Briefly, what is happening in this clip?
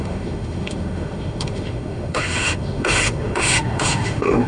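A metal cooking pot is set down on the table with a single knock.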